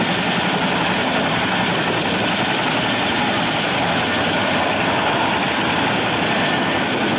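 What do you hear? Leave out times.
CH-47J Chinook helicopter's twin turboshaft engines and rotors running, a loud steady rush.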